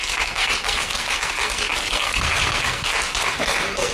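Congregation clapping faintly, a patter of many irregular hand claps.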